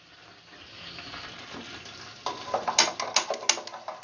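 Oil and water with fennel seeds sizzling faintly in a steel pan. From about halfway through, a metal slotted spatula stirs and clicks against the pan in a quick irregular run, ending in one heavier knock.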